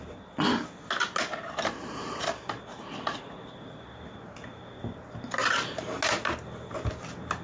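Scattered plastic clicks and taps from a Ford Falcon BA/BF side-mirror housing being handled and pried at a clip tab with a screwdriver, with a cluster of sharper clicks about six seconds in.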